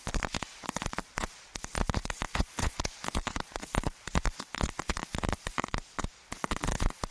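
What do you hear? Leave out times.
Two Jorge JC08 crackling fountains burning on the ground, giving off a dense, continuous crackle of rapid small pops.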